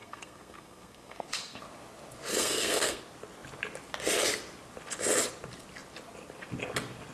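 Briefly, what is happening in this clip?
Close-miked chewing of a spoonful of rice with hamburger steak, egg and gravy.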